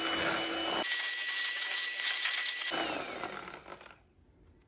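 Electric hand mixer running, its twin wire beaters whisking thin pancake batter in a plastic bowl, a steady whir that winds down and stops about four seconds in.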